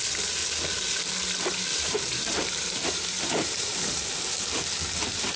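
Shredded cabbage sizzling in hot oil and browned onions as it is poured into a metal cooking pot: a steady hiss with scattered pops and crackles.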